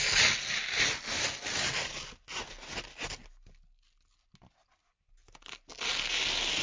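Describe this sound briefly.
Velcro hook-and-loop strips being peeled apart by hand.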